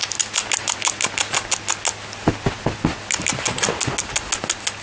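Quick clicking kissy noises made with the mouth to call puppies' attention: two runs of sharp clicks, several a second, with a short pause about halfway that holds a few duller knocks.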